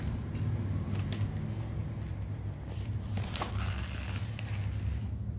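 Pages of a spiral-bound paper book being turned and smoothed by hand: a few short paper rustles over a steady low hum.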